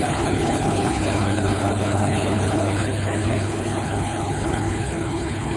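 Engine of a small tracked snow-clearing vehicle running steadily as it moves over the piste, a steady low drone.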